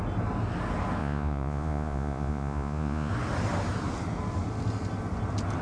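Steady low rumble of a moving car heard from inside the cabin, road and engine noise, with a faint swell of hiss midway.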